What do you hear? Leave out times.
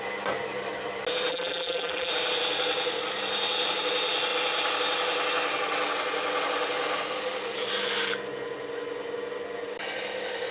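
Bandsaw running with a steady hum while its blade cuts into the edge of a thick round wooden disc, the cutting noise rising and falling in stretches as the wood is fed.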